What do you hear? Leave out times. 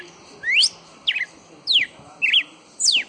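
Red-cowled cardinal singing.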